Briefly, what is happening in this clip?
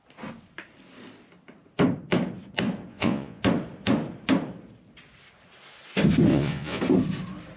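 Hand hammer driving nails through rough-sawn wooden boards into the wall studs, tacking up siding.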